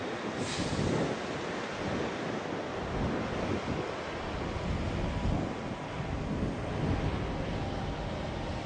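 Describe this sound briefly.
Wind buffeting the microphone in irregular gusts, over a steady outdoor rumble of distant traffic.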